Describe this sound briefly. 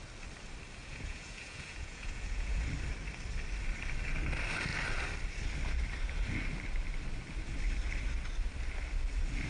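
Skis sliding and scraping over snow on a downhill run, with wind rumbling on the camera's microphone.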